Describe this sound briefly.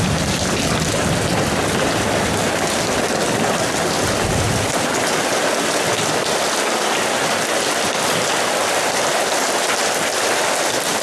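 Steady rain falling on a swimming pool and wet concrete deck: a dense hiss of drops splashing on water and pavement.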